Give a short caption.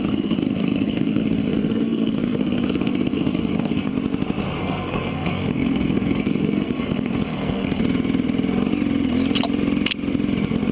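Dirt bike engine running at low trail speed, its pitch rising and falling with the throttle.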